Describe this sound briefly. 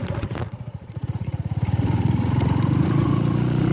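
Motorcycle engine running over a rough dirt track, with irregular knocks and rattles.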